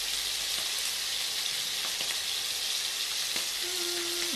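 Cubes of beef searing undisturbed in foaming butter and canola oil in a pan on an induction burner: a steady sizzle, with the meat starting to form a crust.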